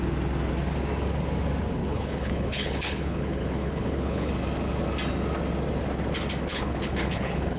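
Forklift engine idling steadily with a low hum, with light metal clinks near the end as a safety chain is handled.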